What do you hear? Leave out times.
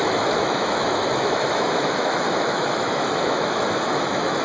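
Conasauga River water rushing steadily over rocks and shallow riffles.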